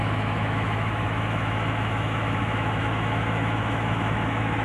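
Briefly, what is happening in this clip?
Tractor-driven wheat thresher running steadily while straw is fed in: a loud, even machine drone with a strong low hum, the tractor engine and the thresher's drum and blower together.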